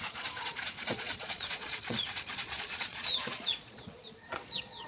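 A bird calling a series of short, quickly falling chirps, repeated about every half second from about three seconds in, over a fast high ticking that fades out shortly before the calls take over.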